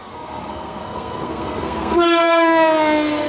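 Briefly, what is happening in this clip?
Express trains running past at speed.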